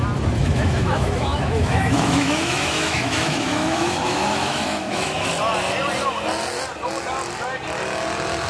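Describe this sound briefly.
Nitrous Fox-body Mustang drag car.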